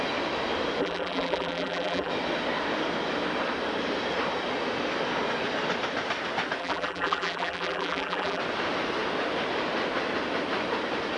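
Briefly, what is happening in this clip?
Two Conrail freight trains rolling past side by side downgrade in dynamic braking, a steady loud rumble.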